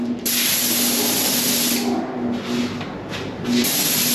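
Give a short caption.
Graco 695 airless paint sprayer's gun spraying paint on wood trim.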